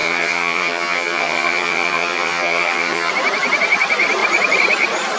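Mountain stream rushing steadily, with kajika frogs (Buergeria buergeri) calling over it in high, fast trills that come in phrases a second or two long with short breaks between them.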